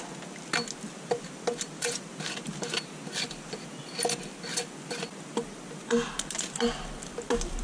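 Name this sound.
axe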